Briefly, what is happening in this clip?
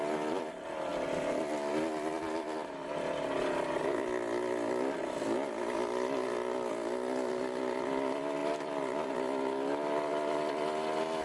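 Dirt bike engine running as it is ridden, its revs rising and falling again and again with the throttle.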